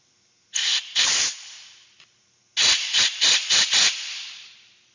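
Compressed-air blow gun blasting air through the small holes of a spray gun's brass fluid nozzle to clear them, in short hissing bursts: two about a second in, then five quick ones about three seconds in.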